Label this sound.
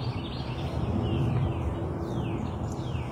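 bird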